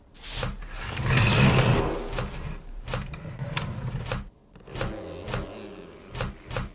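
A series of sharp clicks and knocks from the film's foley, uneven in spacing and coming quicker near the end, with a brief rushing sound about a second in.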